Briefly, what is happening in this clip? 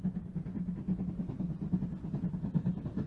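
GWR Churchward 4300-class 2-6-0 mogul steam locomotive No. 7325 working a passenger train, its exhaust beating rapidly and growing louder as it draws near.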